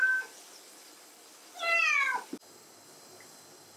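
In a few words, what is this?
cat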